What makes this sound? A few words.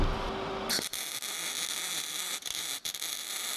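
welder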